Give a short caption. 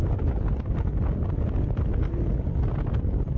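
Heavy wind buffeting on a microphone on the rear deck of a McLaren Senna at track speed. Under it.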